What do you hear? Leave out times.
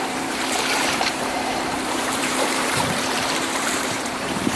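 Sea waves washing onto the shore.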